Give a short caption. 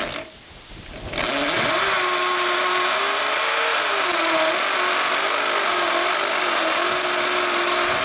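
Corded electric hammer drill boring into concrete, its motor pitch wavering as it works under load.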